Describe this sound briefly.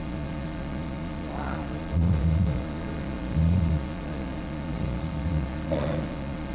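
Steady electrical mains hum in the sound system, with a faint, distant voice from the audience speaking a few short phrases away from the microphone.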